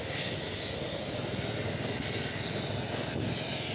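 Steady street traffic noise heard while moving along a road: a continuous drone of vehicle engines and road noise, with no single sound standing out.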